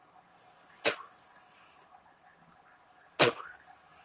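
Two short, sharp breath noises right at the microphone, about two and a half seconds apart, in a quiet room.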